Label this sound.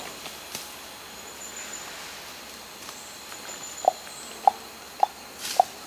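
gorilla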